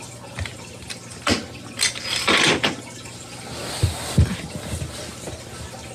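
A few separate light clicks and knocks with quiet between: small toy vehicles being picked up and set down on a hard floor by hand.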